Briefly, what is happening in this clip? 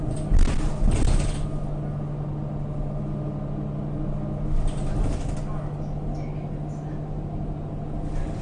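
A New Flyer D40LF diesel city bus heard from inside the cabin.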